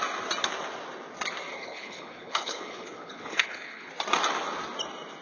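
Badminton rally: rackets striking a shuttlecock back and forth, sharp hits roughly once a second.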